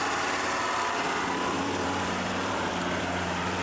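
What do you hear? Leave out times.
Mercedes-Benz T1 4x4 van's engine running as it drives through snow.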